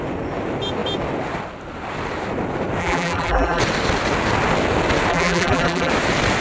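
Wind rushing and buffeting over an action camera's microphone on a Yamaha Aerox 155 scooter at speed, drowning out the engine; the rush grows louder about two and a half seconds in as the scooter speeds up past 60 km/h. Two short high beeps come about half a second in.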